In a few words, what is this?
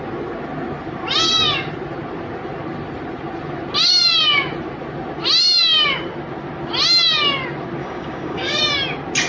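cat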